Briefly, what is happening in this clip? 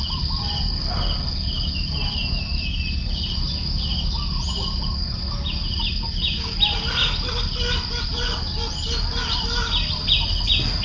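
Insects calling.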